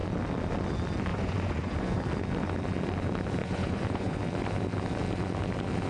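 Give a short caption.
Quadcopter drone's electric motors and propellers whirring in flight, a steady buzz with a whine that wavers up and down as the drone manoeuvres, with some wind noise on the microphone.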